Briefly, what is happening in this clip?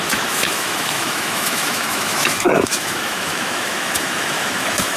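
Hand hoe striking the soil.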